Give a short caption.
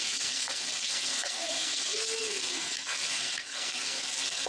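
Marinated boneless chicken pieces sizzling in hot oil in a nonstick wok as they are stirred with a wooden spatula, with a few sharp taps of the spatula knocking against the pan.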